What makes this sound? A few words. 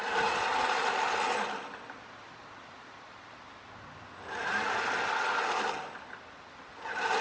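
strand pusher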